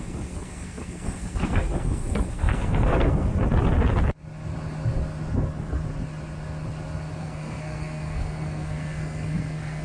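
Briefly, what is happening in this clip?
Tour boat's engine running with a steady low drone, while wind buffets the microphone for much of the first part.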